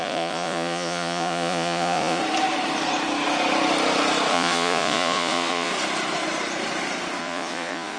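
A motor vehicle's engine passing by. It builds to its loudest about three and a half seconds in, with a low hum that shifts in pitch partway through, then slowly fades.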